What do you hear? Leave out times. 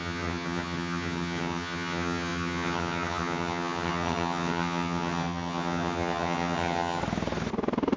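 Rotor and engine noise of an MV-22B Osprey tiltrotor, its twin turboshaft engines turning the big proprotors.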